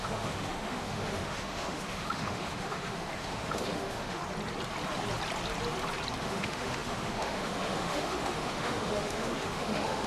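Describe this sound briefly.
Water trickling steadily into a swimming pool's overflow gutter.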